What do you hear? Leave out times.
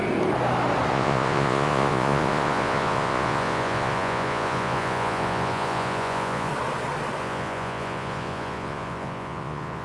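Street traffic: a motor vehicle passes.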